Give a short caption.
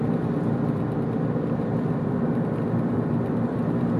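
Car driving along a road: steady tyre and road noise with a low engine drone that drifts a little in pitch.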